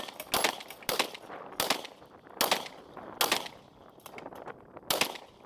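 Semi-automatic shotgun firing seven shots in quick succession, roughly half a second to a second apart, with a longer pause before the last.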